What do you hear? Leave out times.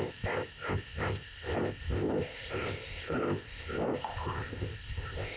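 Steel cylinder of a hydraulic bottle jack being screwed by hand into the jack base.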